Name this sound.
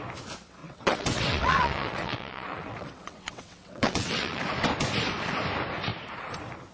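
gunshot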